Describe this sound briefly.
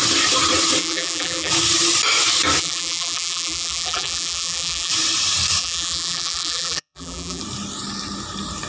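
Sliced onions sizzling in hot oil in a pressure cooker, stirred with a steel ladle that scrapes and clicks against the pot now and then.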